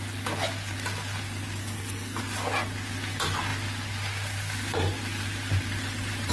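Fried rice with egg and pickled greens sizzling in a frying pan while a metal spatula stirs and tosses it. Irregular sharp scrapes and knocks of the spatula against the pan sound every second or so over the steady sizzle, the loudest near the end.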